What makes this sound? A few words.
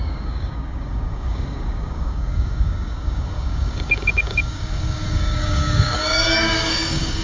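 RC airplane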